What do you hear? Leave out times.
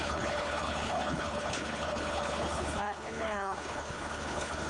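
Flatbed tow truck's engine running, with a steady whine from its winch and hydraulics as it pulls a Chevy high-top van up the tilted bed.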